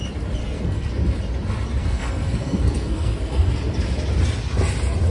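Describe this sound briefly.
Great Lakes Central Railroad freight cars, tank cars and an autorack, rolling past close by: a steady heavy low rumble with sharp wheel clicks over the rail joints now and then.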